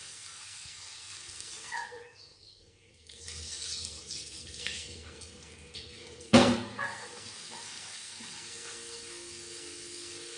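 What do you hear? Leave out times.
Kitchen tap running into a stainless steel sink while yellow moong dal is rinsed in a plastic bowl and the rinse water is poured off.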